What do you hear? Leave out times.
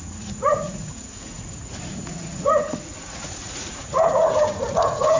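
An animal giving repeated short high-pitched calls, sometimes singly, sometimes in pairs or quick runs of several.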